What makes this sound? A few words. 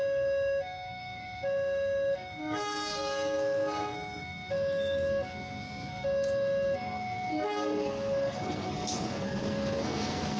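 train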